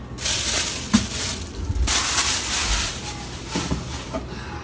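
A clear plastic bag holding raw chicken crinkling as it is handled in a stainless-steel sink, in two rustling stretches of about a second each, with a short knock against the sink between them.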